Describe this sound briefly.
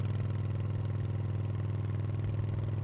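Yamaha BT1100 Bulldog's air-cooled V-twin engine pulling the bike along at road speed.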